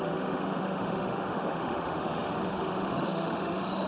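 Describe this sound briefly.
R62 subway train pulling out of an underground station.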